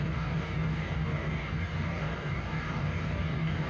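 Heavy diesel engine running steadily, a low even drone with no breaks or knocks.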